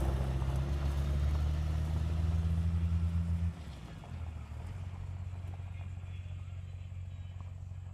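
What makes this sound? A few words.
diesel engine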